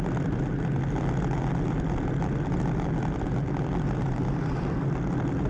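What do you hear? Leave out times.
Steady wind rush over a bike-mounted camera's microphone, mixed with the hum of road-bike tyres rolling on asphalt at about 36 km/h.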